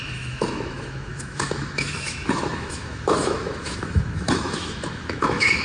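Tennis ball knocks on racket and court during play, about one a second, with a few short shoe squeaks.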